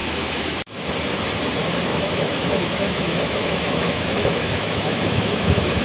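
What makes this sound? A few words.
stream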